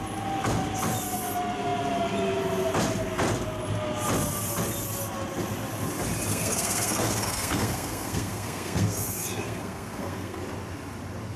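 Osaka Metro 66 series commuter train running past over the station's points: wheels click repeatedly over rail joints and switches, with bursts of high wheel squeal. A whining tone slides slowly down in pitch through the first half. The sound eases off near the end as the train moves away.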